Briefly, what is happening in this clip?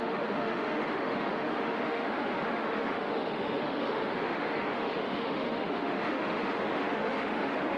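Steady, even rushing rumble of a fishing trawler under way at sea, with a faint steady hum, unchanging throughout.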